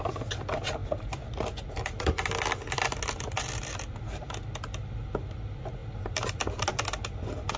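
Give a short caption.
Cardboard box of a 1:400 diecast airliner model being handled and opened: scattered light clicks and taps.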